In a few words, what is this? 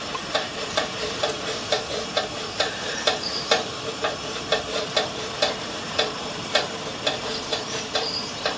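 union nut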